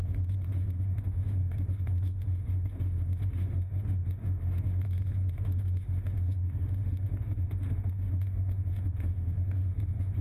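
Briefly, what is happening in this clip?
Loud, steady low rumble of wind and ride vibration picked up by a seat-post-mounted GoPro Hero 2 in its housing while the bicycle rolls along.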